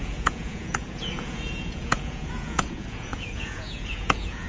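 Large fish-cutting knife chopping stingray meat into cubes on a wooden log block: about six sharp knocks of the blade striking the wood, at an uneven pace of roughly one every half second to second and a half.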